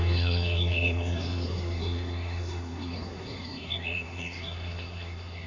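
Many small birds chirping and twittering over a steady low hum, the whole sound fading out gradually.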